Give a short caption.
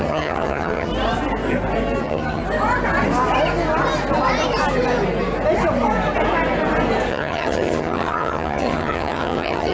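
Crowd chatter: many voices talking over one another at a steady level, with no single speaker standing out.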